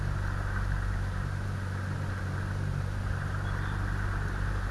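Small boat's outboard motor running at a steady pitch while under way, with an even hiss over it.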